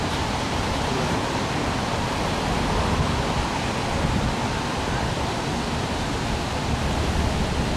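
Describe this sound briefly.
Steady rushing hiss of a plaza fountain's water jets, with people talking indistinctly in the background.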